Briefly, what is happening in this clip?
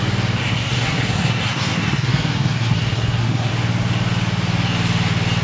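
Power trowel engine running at a steady, constant speed as the machine works over a setting concrete slab.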